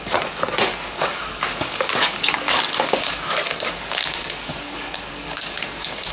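Clear plastic packaging bag crinkling and rustling as hands handle it, in irregular crackles.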